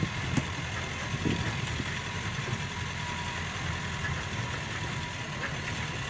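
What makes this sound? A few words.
vehicle engine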